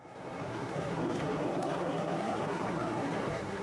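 Steady noise inside a moving car: a low engine hum and the rush of road noise, fading in over the first half second.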